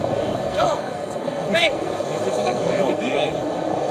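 Steady buzzing drone of kite hummers (sendaren) on kites flying overhead, holding one pitch throughout, with a few short shouts from people nearby.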